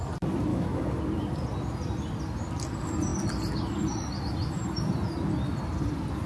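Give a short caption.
Small birds chirping in short, high calls scattered through, over a steady low outdoor rumble.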